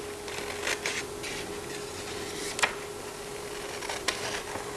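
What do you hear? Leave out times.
Scissors cutting through a sheet of red paper: a run of irregular snips.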